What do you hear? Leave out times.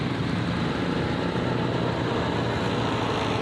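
Several utility quad bike (ATV) engines idling together in a steady, overlapping drone, with the machines lined up waiting for a race start.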